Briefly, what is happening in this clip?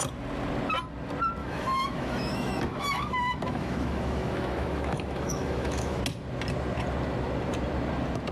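Truck's hydraulic tail lift being lowered: a steady mechanical hum.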